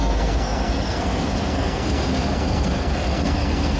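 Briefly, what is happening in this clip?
CSX diesel locomotives working as a freight train approaches and passes close by, the engines running with a deep rumble that swells as the units draw near. Over it a thin high wheel squeal slowly rises and falls in pitch.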